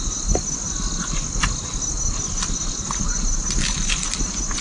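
Crickets chirring steadily in a field, with scattered faint clicks, bunched most thickly in the last second and a half.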